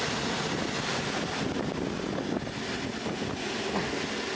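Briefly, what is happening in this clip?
Steady rushing roar with no clear pitch: wind buffeting the microphone over the burning of a homemade waste-oil water-heater burner.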